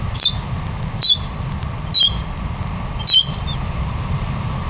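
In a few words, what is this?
chirp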